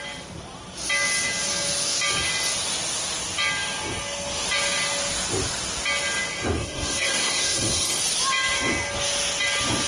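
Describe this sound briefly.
A steam locomotive working.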